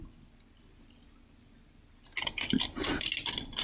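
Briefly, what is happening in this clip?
Fingers pressing and scraping on a peeled, dried avocado stone while feeling for its seam.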